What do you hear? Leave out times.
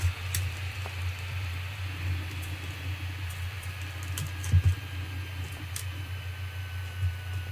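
A plastic palette knife scraping and tapping against a foam plate as gritty texture paste mixed with sand is stirred, in irregular small clicks and scrapes, over a steady low hum.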